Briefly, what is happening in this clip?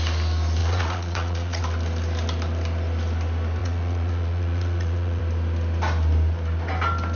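Mustang skid steer engine running steadily while its six-way wedge wood splitter works ash rounds.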